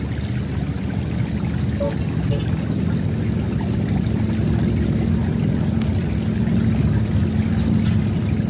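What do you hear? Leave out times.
River water flowing steadily, with a faint low hum underneath.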